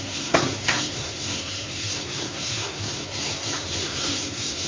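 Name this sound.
chalkboard eraser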